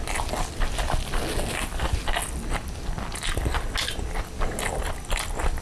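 Close-miked mouth chewing a mouthful of chicken curry and fried rice: irregular wet smacks and clicks.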